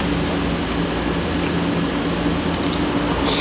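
Steady low hum of a quiet room with a couple of faint clicks. Near the end comes a short, loud rush of noise as a forkful of food is taken into the mouth close to the microphone.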